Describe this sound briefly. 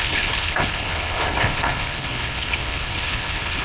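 Chopped onion and pork frying in oil in a nonstick pan, with a steady sizzle and frequent sharp clicks as a cooking spoon stirs and scrapes the pan. The bits of pork fat make the oil pop.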